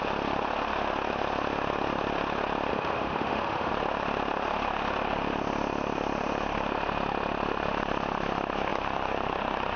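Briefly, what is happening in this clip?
Piston propeller warbird engines running loud and steady, as vintage military trainers and liaison planes taxi.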